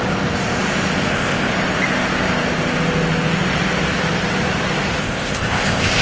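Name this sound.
dump truck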